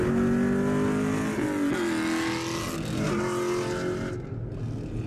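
Muscle car engine accelerating hard under load. Its pitch climbs steadily, then drops back at upshifts about one and a half and three and a half seconds in.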